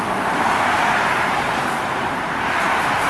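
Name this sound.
air pump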